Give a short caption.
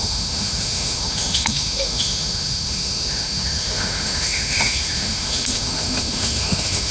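Steady, high-pitched drone of insects in the background.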